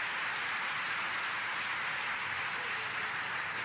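Large audience applauding, a steady, even clapping.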